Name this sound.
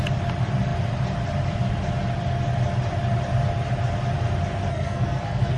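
machine hum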